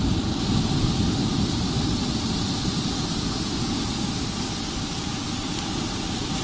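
Small ocean waves washing onto a sandy beach with a steady hiss, while wind rumbles across the microphone.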